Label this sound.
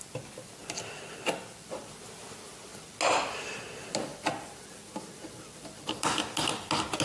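router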